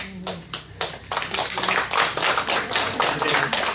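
Audience applauding: a few scattered claps, then many people clapping together from about a second in, fading just at the end.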